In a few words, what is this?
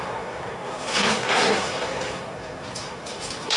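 oven door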